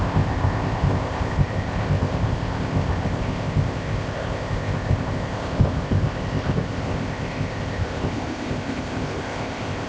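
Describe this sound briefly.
A boat under way: a steady engine rumble under wind buffeting the microphone and the wash of water.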